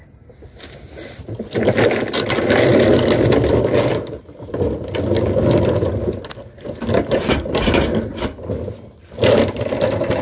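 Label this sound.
power tool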